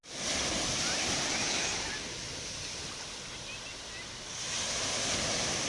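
Small ocean waves breaking at the shoreline and washing up the sand, with wind buffeting the microphone. The surf is loudest early, eases off in the middle and builds again near the end as the next wave comes in.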